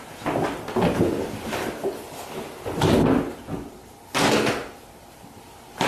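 Area rug being unfolded and flapped out onto a kitchen floor: fabric rustling, then three loud whooshing flaps, each landing with a soft thump.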